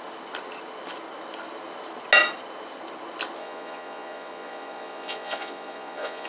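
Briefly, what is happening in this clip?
Biting and chewing crispy fried chicken held in the hands: scattered small crunches and mouth clicks.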